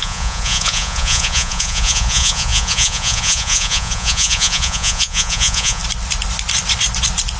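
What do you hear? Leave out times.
A small craft knife shaving wood and lead from the point of a colored pencil.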